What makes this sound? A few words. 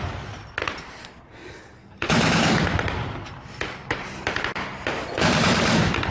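machine gun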